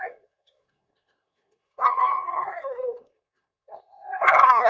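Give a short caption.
A puppy crying and barking in repeated bouts: yelping barks mixed with howling whines whose pitch slides downward.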